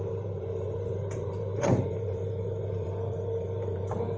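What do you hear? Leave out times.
Hitachi hydraulic excavator's diesel engine running with a steady hum while working, with several sharp cracks of branches and wood breaking as the bucket tears through brush and small trees.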